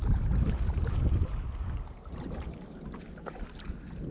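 Wind rumbling on the microphone, heaviest for about the first two seconds and then easing, with small scattered clicks over it.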